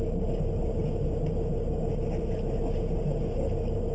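Motorboat engine idling with a steady, even hum.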